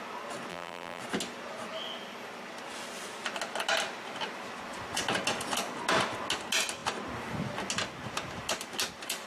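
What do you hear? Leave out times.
Screwdriver and screws on a microwave oven's sheet-metal cabinet: scattered sharp metallic clicks and knocks, several in quick runs, as the cabinet screws are driven and handled.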